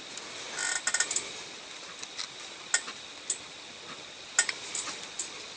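Light clicks and scrapes of small diecast metal and plastic parts being handled by fingers: a Dinky Toys Mini Moke model's windscreen frame being pushed against the body and not going in. A quick run of clicks comes about half a second in, then single clicks scattered through.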